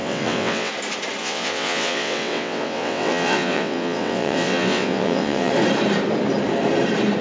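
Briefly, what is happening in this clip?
Double-stack container train's steel-wheeled well cars rolling past: a steady rumble with repeated clickety-clack as the wheel sets cross rail joints.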